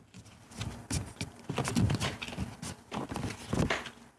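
Scattered light clicks and taps at an uneven pace, a few to the second, like small objects being handled and set down on a table.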